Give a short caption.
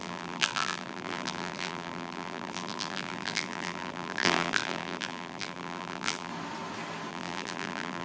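Small knife prying open and scraping inside red clam (ark clam) shells, with irregular sharp clicks and clinks of metal on shell over a steady background hiss.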